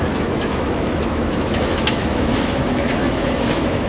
Shore View, Shore Rd, Lamlash, Isle of Arran, UK - Storm Brendan
The sound of the wind making the ropes and other lose bits bash against the masts. Recorded with Zoom H2n.
Scotland, United Kingdom